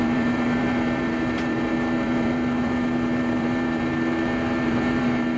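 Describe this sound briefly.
Cabin noise of an Airbus A320-232 in flight, heard beside the wing: its IAE V2500 turbofan engines running at a steady setting with rushing air, a constant drone carrying a strong low hum and a row of higher steady tones.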